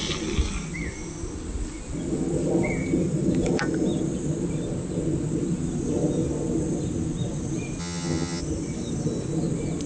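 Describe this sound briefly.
Outdoor ambience: a continuous low rumbling noise under a steady high-pitched insect drone, with a few faint short bird chirps.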